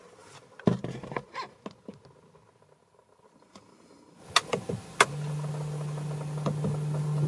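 Several sharp clicks of car buttons being pressed. A little over halfway in, a steady low electric motor hum starts as the electric parking brake moves into its brake-pad fitting position.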